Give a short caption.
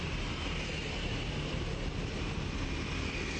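A motor vehicle's engine running steadily, a low hum under an even hiss with no change in pace.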